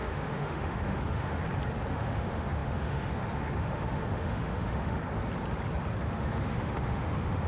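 Steady rushing noise of a flooded river's current, with a low, uneven wind rumble on the microphone.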